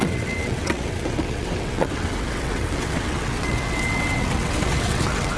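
Steady low rumble of a car's engine and road noise heard inside the cabin, with a few light knocks.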